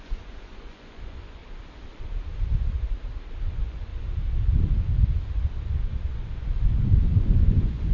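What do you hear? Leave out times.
Wind buffeting the microphone in low rumbling gusts over a steady outdoor hiss.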